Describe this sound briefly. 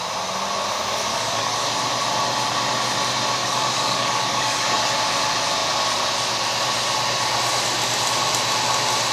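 Milling machine spindle running at high speed, a steady mechanical whine, as a small 3.2 mm drill bores the tapping hole for an M4 thread through a metal block.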